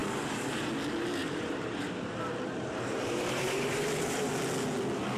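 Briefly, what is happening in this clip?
A pack of BriSCA F1 stock cars' V8 engines running hard together. Their pitches rise and fall as the drivers accelerate and back off.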